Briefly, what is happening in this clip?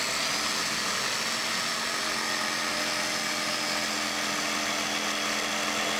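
DeWalt jigsaw (saber saw) cutting a circular hole through plywood.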